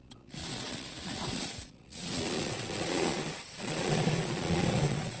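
Automatic car wash spraying water over the car, heard from inside the cabin: a loud, steady rush of water with the wash machinery rumbling underneath. It cuts out briefly twice in the first two seconds, then runs on.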